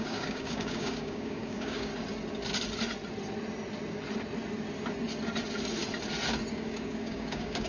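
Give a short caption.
Menzi Muck M545x walking excavator running, its demolition grapple breaking up reinforced concrete: irregular cracks, crunches and clinks of concrete chunks and steel rebar over the steady hum of the engine and hydraulics.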